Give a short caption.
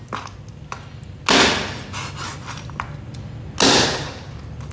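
A heavy cleaver chopping through raw pork ribs, bone and all, on a bamboo cutting board.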